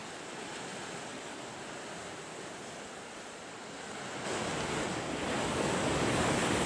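Sea surf washing on the shore, a steady rushing noise that fades in and grows louder about four and a half seconds in, with some wind on the microphone.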